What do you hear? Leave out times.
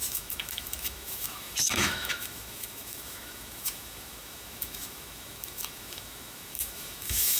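Small craft scissors quietly snipping pieces of foam adhesive tape.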